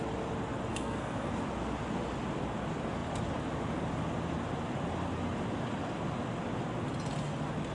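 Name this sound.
road traffic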